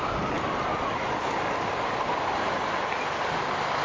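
Steady rushing wind and road noise while riding a Yamaha NMAX 155 scooter at low speed, with the scooter running underneath at an even pace.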